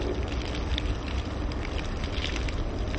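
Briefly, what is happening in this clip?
Blizzard wind buffeting the microphone: a steady low rumble with a hiss of blowing snow above it.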